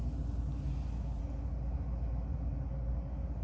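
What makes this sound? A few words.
rumble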